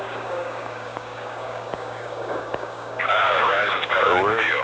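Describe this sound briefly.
Radio voice transmissions from the launch communications loop, thin and cut off above the mid-range, over a steady low hum.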